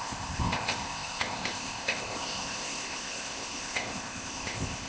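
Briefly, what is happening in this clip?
Electric power tool cutting into a concrete block wall, most likely chasing channels for conduit or pipes.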